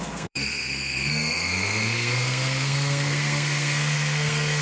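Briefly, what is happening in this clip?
UAZ off-road 4x4 engine revving up and down in mud, the revs wavering.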